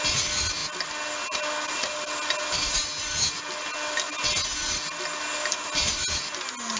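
Table saw running and ripping quarter-inch MDF into thin strips, with a high whine and several short louder stretches as the blade cuts. Near the end the saw is switched off and spins down, its pitch falling away.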